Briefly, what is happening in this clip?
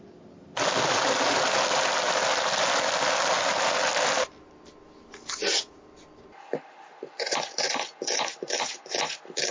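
Kitchen knife chopping on a wooden cutting board.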